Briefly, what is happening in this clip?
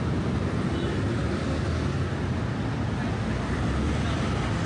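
Steady city road traffic.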